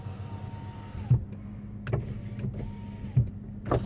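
Power window motor in a 2007 Ford F-150 XLT whining steadily as the glass runs up, ending in a thump about a second in. A second, shorter run of the motor ends in another thump, and there are a couple of sharp clicks.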